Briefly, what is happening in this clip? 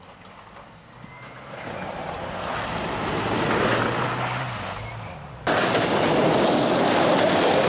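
Subaru WRX STI rally car's turbocharged flat-four running hard at speed over a gravel stage, its engine note mixed with the noise of tyres on loose gravel.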